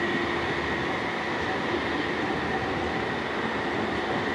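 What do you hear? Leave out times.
CAF Urbos 3 tram running through a curve in street track, with a steady high whine over the street noise.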